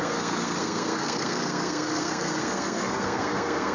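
Road traffic passing close by: car engines humming steadily over tyre noise on the street.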